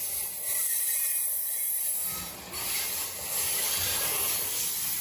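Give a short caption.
Covered hopper cars of a freight train rolling past: a steady rumble and hiss of steel wheels on rail, with irregular clicks.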